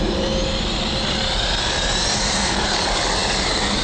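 Brushless motor and drivetrain of a Traxxas 1/16 E-Revo RC truck, running on a 3S battery, whining as the truck drives. The high whine rises and falls in pitch with the throttle, over a steady low rumble.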